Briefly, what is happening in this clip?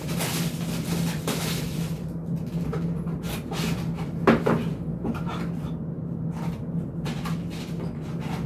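Handling noises from unpacking a small cardboard box of camera quick-release parts: scattered knocks and clicks as the box is opened and handled and small metal pieces are set down on a tabletop.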